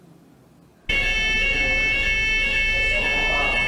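Building fire alarm sounding one continuous, steady high-pitched tone, cutting in abruptly about a second in. It is the evacuation signal of a fire drill.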